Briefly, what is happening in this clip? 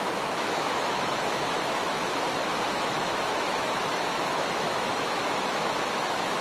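Mountain stream rushing over and between boulders in shallow rapids: a steady, even rush of water.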